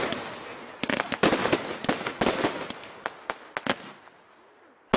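Consumer firework cakes firing: a rapid run of sharp bangs and crackles that thins out and fades. It falls almost silent for about a second near the end, then a new loud volley starts.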